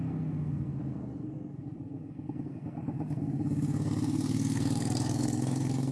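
Street traffic: engines running steadily, with a motorcycle growing louder from about three and a half seconds in as it approaches.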